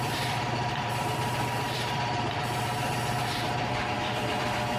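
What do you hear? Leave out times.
Milking machine running: the vacuum pump gives a steady hum. Air hisses through the cluster as the teat cups go on.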